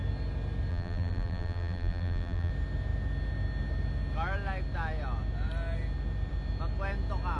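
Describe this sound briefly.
Helicopter engine and rotor noise heard from inside the cabin: a loud, steady low drone with several steady whining tones held over it.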